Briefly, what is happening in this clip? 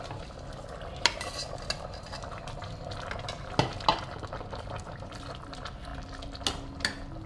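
Metal ladle stirring prawns into a stainless steel pot of simmering tom yum soup, with irregular clinks of the ladle against the pot.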